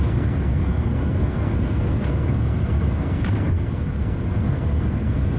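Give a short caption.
Inside the cabin of an Orion VII third-generation CNG transit bus under way: a steady low engine and drivetrain drone with road noise, and a faint whine that comes and goes.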